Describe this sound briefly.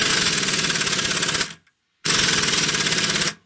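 Pneumatic impact wrench working a lower control arm bolt in a car's front suspension: a few short bursts.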